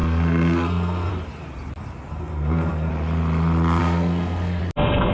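A vehicle engine running with a steady low hum that drops away about one and a half seconds in and swells back. Near the end it cuts abruptly to a different engine and road noise.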